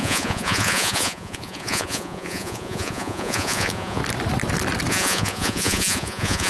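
Plastic courier mailer crinkling, crackling and tearing as it is handled and slit open with a knife, in irregular bursts with the loudest near the start and about half a second in.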